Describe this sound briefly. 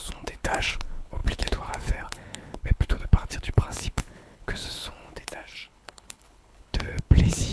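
A man whispering close to a pair of microphones, with many sharp clicks and rustles between the words from black leather gloves moved and rubbed right at the mics.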